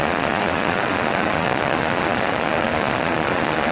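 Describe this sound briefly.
Water pouring over a low river weir and churning in the pool below: a steady, unbroken rush of white water.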